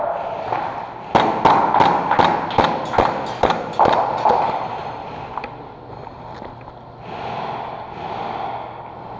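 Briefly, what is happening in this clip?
Airsoft guns firing indoors.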